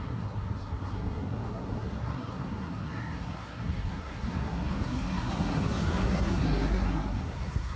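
Low rumble of an approaching Chinese-built ZCU-30 diesel-electric locomotive heading an express train, growing louder about halfway through as it closes in.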